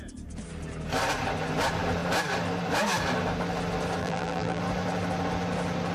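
Prototype race car's engine catching about a second in and blipped sharply a few times, then running at a steady, loud high idle.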